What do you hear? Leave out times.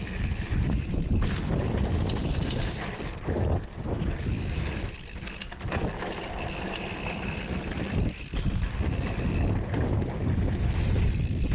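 Mountain bike riding fast down a dirt flow trail: wind buffeting the camera mic over the rolling of the knobby tyres on packed dirt. The bike gives frequent short knocks and rattles as it goes over bumps.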